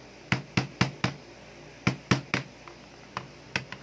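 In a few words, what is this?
hammer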